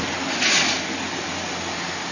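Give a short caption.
Desert air cooler's 18-inch iron-bladed exhaust fan, driven by a single-phase motor, running with a steady rush of air and a low hum.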